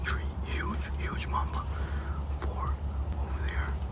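A man whispering softly, too faint for words to be made out, over a steady low rumble.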